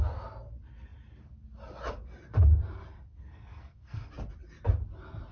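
Feet landing from squat jumps on the floor, a low thud about every two and a half seconds, with hard breathing and gasps between the jumps.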